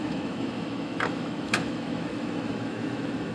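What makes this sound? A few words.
hand tools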